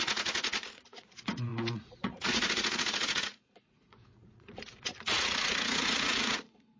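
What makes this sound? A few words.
impact wrench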